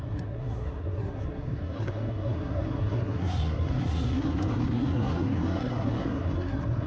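Low steady rumble of a motor vehicle's engine, growing louder from about halfway through. Two short hisses come a little past the middle.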